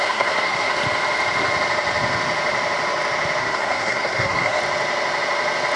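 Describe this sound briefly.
Slitting saw on a Wells Index vertical milling machine cutting a screwdriver slot into a screw head under cutting oil, over the steady whine of the running mill.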